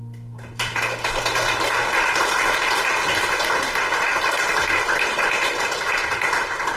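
A guitar's final chord rings and fades. About half a second in, an audience breaks into applause, which goes on for about six seconds before dying away near the end.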